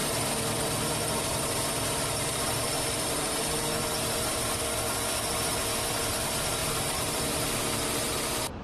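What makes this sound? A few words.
motor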